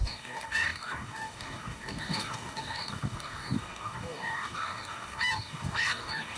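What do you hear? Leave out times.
Snow geese calling: many overlapping high, yelping honks from a flock.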